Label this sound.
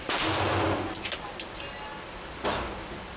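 pistol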